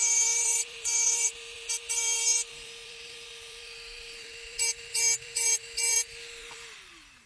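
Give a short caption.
A small rotary engraving tool whines steadily while its burr grinds into glass in quick, repeated strokes, giving a scratchy hiss that comes and goes.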